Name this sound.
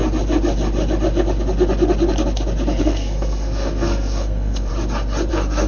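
colouring on paper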